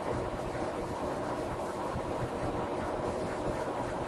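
Steady low background noise with no distinct sounds.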